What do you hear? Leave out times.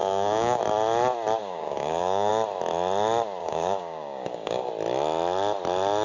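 Self-assembled chainsaw running at high revs, ripping lengthwise through a log.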